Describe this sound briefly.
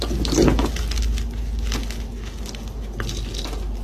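Dyed chalk blocks crushed and crumbled by hand.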